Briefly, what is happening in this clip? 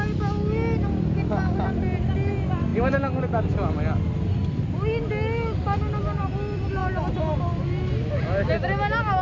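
People talking in a lively conversation over the steady low rumble of street traffic with motorcycles.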